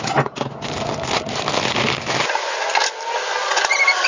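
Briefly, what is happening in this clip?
Parchment paper crinkling and rustling, with knocks and scrapes, as a wrapped block is handled in a plastic tub and unwrapped on a wooden board; later, a knife slicing through the block on the bamboo board, with small clicks and scrapes.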